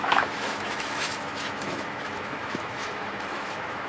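Dogs running around in dry leaves, heard as faint, irregular crunching and pattering, with one brief sharper sound about a third of a second in.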